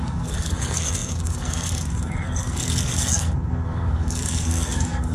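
Spinning reel being cranked in stretches as a hooked trout is reeled in, its whir pausing briefly about three seconds in, over a steady low hum.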